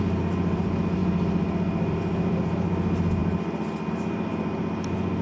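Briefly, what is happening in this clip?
Boat engine running steadily under way, heard on board as a low drone with a faint, steady high whine over it.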